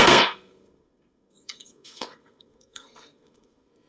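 A rapid run of loud, sharp taps, about seven a second, that stops about half a second in; after it only a couple of faint ticks are heard.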